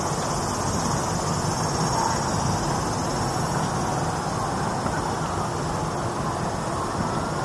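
Cicadas buzzing steadily in the trees, a continuous high-pitched drone, over a low, even background noise.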